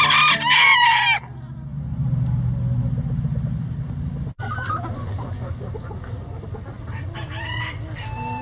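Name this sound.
chicken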